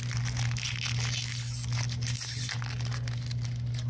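Foil booster-pack wrapper crinkling and tearing as it is pulled open by hand, in many quick irregular crackles, over a steady low hum.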